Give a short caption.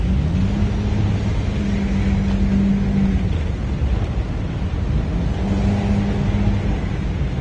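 Steady noise of heavy rain on a moving car and its tyres on the flooded road, heard from inside the car.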